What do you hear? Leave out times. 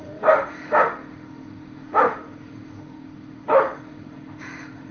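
Golden retriever puppy barking.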